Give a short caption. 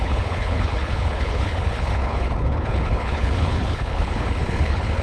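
Freefall wind blasting a helmet-mounted action camera's microphone: a loud, steady rush of air, heaviest in the deep rumble, with no break.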